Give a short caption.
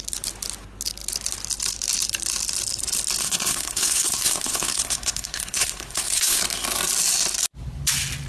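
Slime handled close to the microphone.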